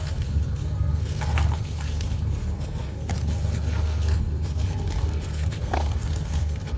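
Wet sand-cement chunks crumbled by hand into a tub of water: gritty crunching with many small cracks, and splashing and trickling as bits and loose sand drop into the water. A steady low rumble runs underneath.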